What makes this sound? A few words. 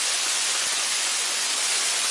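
rain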